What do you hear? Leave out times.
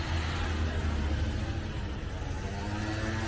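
A motor vehicle's engine running close by: a loud, deep, steady rumble.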